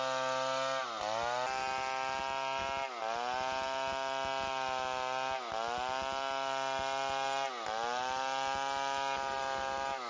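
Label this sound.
chainsaw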